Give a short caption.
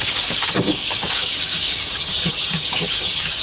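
Lit charcoal briquettes tipped out of a chimney starter clattering onto a kettle grill's metal grate.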